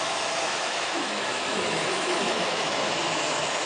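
Hydraulic pump of a scale-model Komatsu RC excavator running with a steady whir as the boom and bucket move.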